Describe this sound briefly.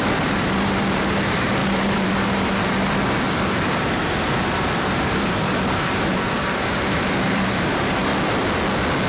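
Engine and propeller of a radio-controlled model airplane, heard from a camera mounted on the plane, running steadily under a loud rush of air.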